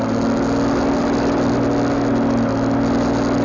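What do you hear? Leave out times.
Lawnmower running steadily while cutting grass, picked up close by a camera mounted on the mower itself: an even hum that holds the same pitch throughout.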